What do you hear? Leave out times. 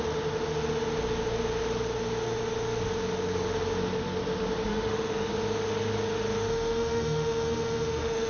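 Motors and propellers of a 7-inch FPV quadcopter (1200kv brushless motors) whining steadily at one pitch in cruising flight.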